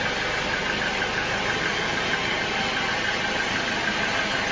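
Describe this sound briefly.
A vertical band sawmill running steadily, giving off a constant high whine that wavers quickly over a steady machine hum.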